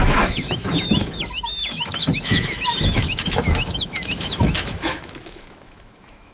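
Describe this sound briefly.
Birds chirping over a series of heavy thuds and crashes.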